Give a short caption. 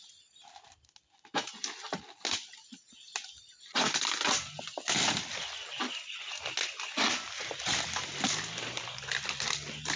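Repeated sharp cracks and knocks of a long-pole harvesting sickle (egrek) hacking and tugging at the fibrous bases of oil palm fronds, with crackling and rustling of the fronds between strokes.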